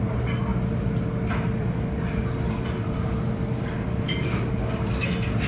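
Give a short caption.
Jet airliner engines heard at a distance: a steady low rumble with a faint, even whine over it, and a few small clinks.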